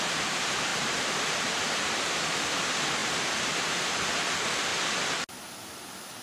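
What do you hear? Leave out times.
Waterfall of about 40 m plunging over rock into its pool: a steady, even rushing of water.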